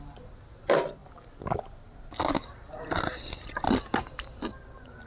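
Close-miked eating mouth sounds: a string of about seven short, sharp smacks and bites.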